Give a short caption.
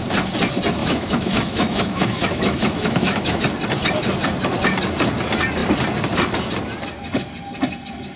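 Narrow-gauge saddle-tank steam locomotive pulling away with a train, its exhaust chuffing in a quick even rhythm over the hiss of steam from the cylinders. It grows louder as it passes close by.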